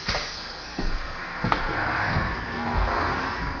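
A car passing on a road outside, its tyre and engine noise swelling through the middle and easing near the end. A couple of sharp knocks come in the first second.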